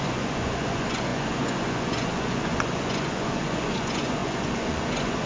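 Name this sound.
footsteps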